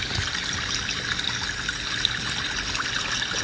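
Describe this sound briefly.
Small loudspeaker driven by an ESP32 sound board playing back a recording of steadily trickling water.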